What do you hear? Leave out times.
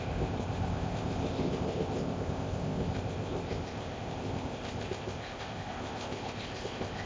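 Container freight train's wagons rolling steadily past on the rails at speed, a continuous rumble of wheels on track.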